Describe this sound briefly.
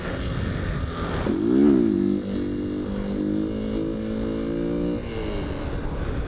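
Motorcycle engine under hard throttle during wheelies. The revs climb, drop away and climb again several times.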